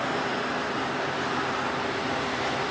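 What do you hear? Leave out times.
Alstom NS-93 rubber-tyred metro train running at speed through a tunnel, heard from inside: a steady rumble and hiss of the running gear with motor hum.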